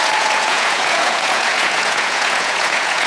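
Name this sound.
applause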